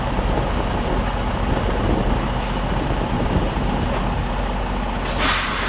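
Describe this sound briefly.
Semi tractor's diesel engine running steadily at low speed as the tractor-trailer is maneuvered, with a few knocks.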